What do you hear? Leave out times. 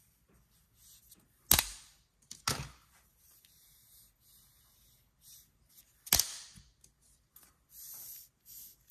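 Slap bracelets being unrolled and snapped: six sharp snaps of the spring-steel bands flipping straight or curling round the wrist, with soft rustling of the bands being handled between them.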